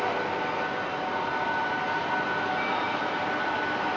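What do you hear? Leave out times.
Durma DCB 5 560 metal-cutting band saw running steadily: a constant machine noise with a few held whining tones over it.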